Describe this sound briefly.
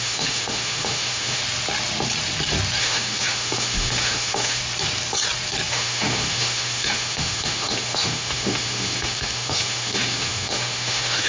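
Minced garlic sizzling in melted butter in a nonstick pan, with a wooden spatula scraping and tapping against the pan as it is stirred.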